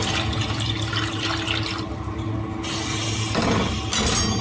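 Hot water poured from a steel bowl into a pot of curry, splashing for about the first two seconds. Near the end come two sharp metal clanks as the steel bowl is set down on the stove grate.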